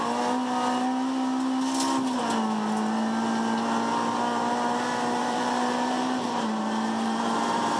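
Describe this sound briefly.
Honda Civic Type R's 2.0-litre four-cylinder engine running hard near the top of its rev range, heard from inside the cabin.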